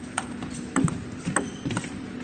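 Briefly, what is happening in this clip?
Table tennis rally.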